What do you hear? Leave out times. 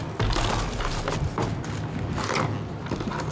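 Cardboard hobby box of 2024 Bowman Chrome baseball cards being handled and a foil card pack torn open, its wrapper crinkling.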